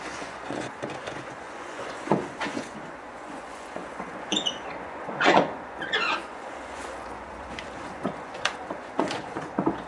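A hand trying the knobs of an old wooden double door: a string of short clicks and thumps, the loudest about halfway through, with a few brief squeaks among them.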